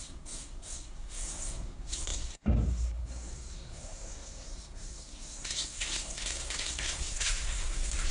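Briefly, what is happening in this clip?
Aerosol spray-paint can hissing in repeated bursts of varying length, stopping and starting as a graffiti fill is sprayed onto a wall.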